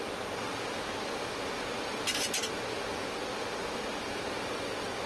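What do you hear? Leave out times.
Steady rushing flight-deck noise of a Boeing 737-800 on final approach, airflow and air-system noise.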